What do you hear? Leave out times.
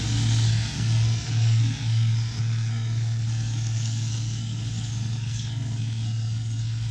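Tractor engine and forage harvester running steadily while chopping corn silage.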